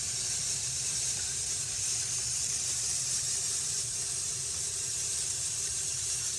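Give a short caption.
Small 2-foot-gauge 0-4-0 steam locomotive running, a steady steam hiss over a low rumble.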